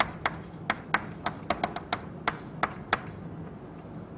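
Chalk tapping and clicking against a blackboard as symbols are written: about a dozen sharp, irregular taps that stop a little after three seconds in.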